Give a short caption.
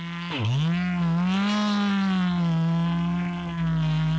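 Husqvarna 592 XP chainsaw, a 92 cc single-cylinder two-stroke, running at full throttle as it cuts low into the trunk of a standing fir.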